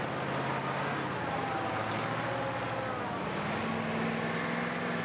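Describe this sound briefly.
Trial truck's diesel engine working hard under load while climbing out of a mud pit. The engine note rises and falls several times as the throttle is worked.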